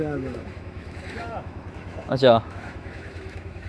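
A man's voice in conversation: a phrase trailing off at the start, a faint remark in the middle and a short "accha" about two and a half seconds in, over a steady low rumble.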